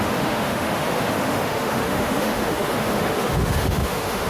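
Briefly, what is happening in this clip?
Silty glacial meltwater river rushing over stones in a steady rush.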